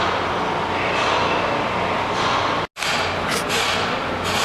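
Steady low machinery hum under a broad rushing noise, cut off for an instant about two and a half seconds in; after the cut, a hiss swells roughly once a second.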